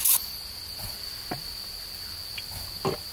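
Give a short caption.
A few faint gulps as beer is drunk straight from the bottle, over a steady, faint high-pitched whine.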